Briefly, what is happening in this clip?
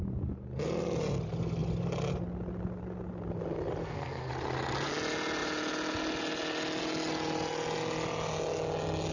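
2002 Mustang GT's 4.6-litre two-valve V8 running through a custom X-pipe exhaust with the cats, mufflers and resonator deleted, accelerating on the road, heard from a neighbouring car with road noise.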